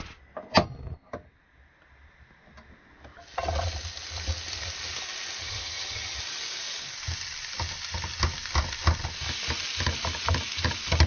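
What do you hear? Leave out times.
Onions frying in a hot pan: a few scattered knocks.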